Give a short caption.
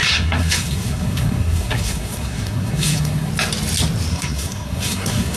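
Wooden chopsticks tossing sliced meat on a plate, clicking and tapping against the plate now and then.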